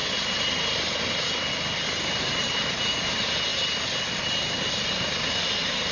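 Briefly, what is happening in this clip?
Eurocopter EC135 air-ambulance helicopter running on the ground with its rotor turning, before lift-off. It is a steady, even rotor and engine noise with a constant high whine over it.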